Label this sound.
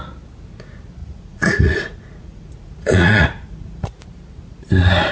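human voice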